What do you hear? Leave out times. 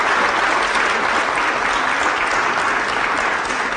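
Audience applauding.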